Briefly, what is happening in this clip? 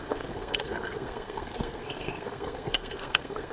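Water boiling hard in a large aluminium pot, a steady dense bubbling.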